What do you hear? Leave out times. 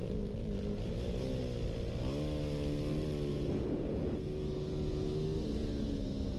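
Race motorcycle's CG 300 stock-class single-cylinder four-stroke engine at full throttle, heard from the bike itself. Its pitch climbs through each gear and drops back at shifts and into corners, again and again. Wind hiss runs underneath.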